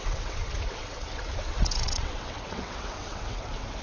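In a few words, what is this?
wind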